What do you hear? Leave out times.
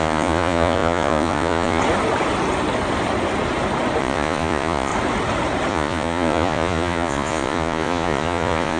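Water rushing steadily down a mill race beside a waterwheel and spilling over a small drop, an even rushing splash.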